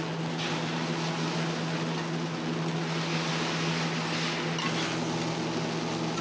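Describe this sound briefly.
Noodles and batter sizzling steadily on a hot flat iron teppan griddle, as metal spatulas scrape, toss and press them, with a few sharp metal clicks on the plate. A steady low hum runs underneath.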